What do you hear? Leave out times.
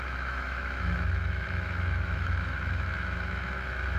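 Paramotor engine running steadily in flight, with a flickering low rumble of wind on the microphone.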